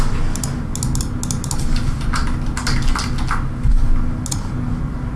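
Typing on a computer keyboard: a scattered run of quick key clicks, with one soft low thump about four seconds in, then the clicking stops.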